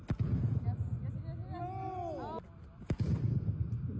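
Two sharp thumps of a boot striking an American football off a kicking tee, one just after the start and one about three seconds in. A faint voice calls out between them over the low hum of a large indoor hall.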